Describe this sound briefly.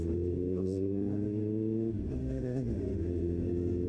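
Honda CBR650R motorcycle's inline-four engine under way, heard from the rider's position. The pitch climbs as the bike accelerates.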